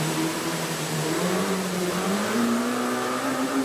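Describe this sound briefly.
Peugeot 106 rally car's four-cylinder engine heard from inside the cabin.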